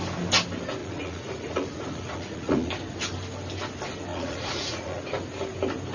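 Close-up eating sounds: wet chewing and lip smacks with scattered sharp clicks as flatbread is torn by hand and eaten, over a low steady hum.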